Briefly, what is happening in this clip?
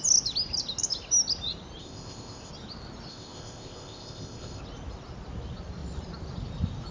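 Dunnock singing.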